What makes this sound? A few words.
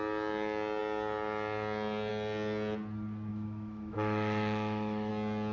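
ship horn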